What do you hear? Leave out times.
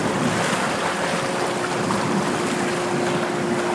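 Wind rushing over the microphone with harbour water noise, a steady loud hiss and rumble.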